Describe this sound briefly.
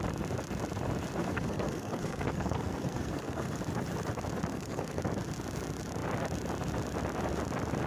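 Vehicle engine running while travelling over a rough dirt track, with wind buffeting the microphone throughout.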